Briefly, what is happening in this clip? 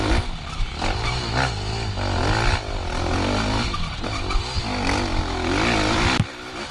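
Motocross bike engine revving hard and easing off again and again as it races around the track, its pitch climbing and falling.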